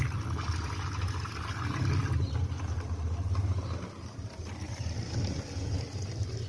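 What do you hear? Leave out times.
Water running from a tap into a plastic bottle and a bucket as the bottle is rinsed out, splashing and gurgling.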